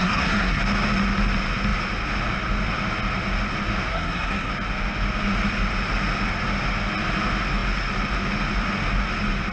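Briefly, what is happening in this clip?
Kawasaki KE100 dirt bike's two-stroke single-cylinder engine running under way.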